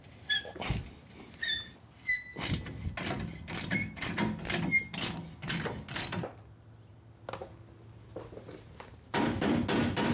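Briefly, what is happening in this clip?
Socket ratchet clicking in quick runs as nuts are backed off a spare tire bracket, with scattered metallic clinks of socket and hardware.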